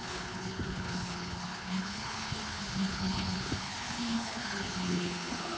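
Steady motor hum of a concrete poker vibrator being worked in the freshly poured wet slab, wavering slightly in pitch.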